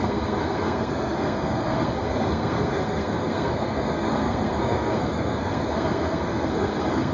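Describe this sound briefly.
Strong wind blowing hard in a loud, steady rush that hardly lets up.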